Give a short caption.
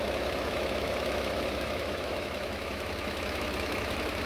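Underfloor diesel engine of a class VT614 diesel multiple unit idling steadily.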